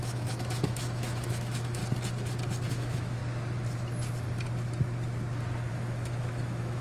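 Ratchet wrench clicking in short runs as it backs out a 10 mm bolt, the clicks thinning out about halfway through, over a steady low hum.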